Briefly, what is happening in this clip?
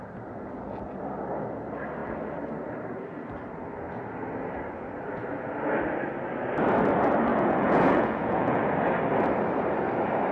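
Airplane flying past at an air show.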